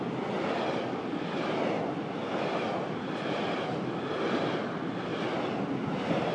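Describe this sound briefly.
Container freight train hauled by an electric locomotive passing close at speed.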